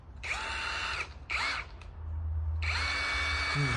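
Cordless impact driver run free by its trigger three times: two runs of about a second and one short blip between them. Each starts with a whine that rises and then holds steady before cutting off.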